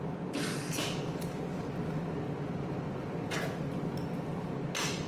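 MIG welder laying short tack welds on a buggy's steel frame: four brief bursts of arc noise, two close together about half a second apart near the start, a weaker one in the middle and another near the end, over a steady low shop hum.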